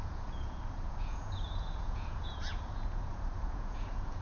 Plymouth, UK - By estuary, Kinterbury Creek